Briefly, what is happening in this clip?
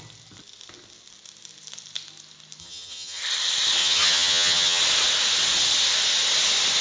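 Peanuts, green chillies, shallots and garlic frying in oil in a brass kadai, with a spatula scraping and stirring through them.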